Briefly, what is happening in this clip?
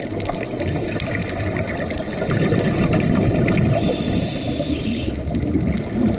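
A scuba diver's regulator breathing underwater.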